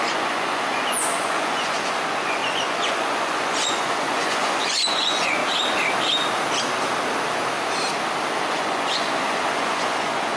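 Short bird chirps and calls over a steady background hiss, the loudest and busiest run of calls about four and a half to six seconds in.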